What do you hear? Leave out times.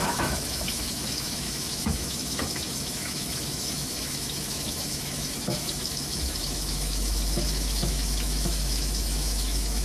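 Steak frying in butter in a Hexclad frying pan: a steady sizzle with a few sharp knocks.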